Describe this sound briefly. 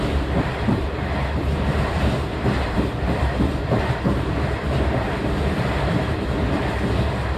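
Diesel railcar running steadily at speed, heard from inside at the rear of the car: a continuous low rumble of engine and wheels on rail, with a few faint clicks of the wheels over the track.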